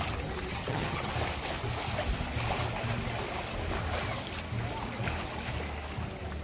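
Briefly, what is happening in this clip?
Water sloshing and splashing in a shallow inflatable pool as children roll and walk inside inflatable water-walking balls, over a steady low rumble.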